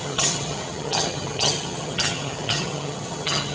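A series of about seven sharp knocks, roughly two a second and not quite evenly spaced, over a steady low rumble.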